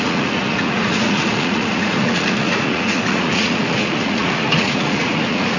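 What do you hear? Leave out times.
Automatic ice candy packing machine running: a steady mechanical clatter over a constant hum, with scattered sharp clicks.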